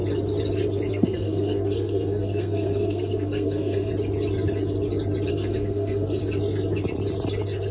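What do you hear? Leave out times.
Aquarium filtration running: a steady hum from the air pump with water bubbling from the sponge filters, and a couple of faint knocks.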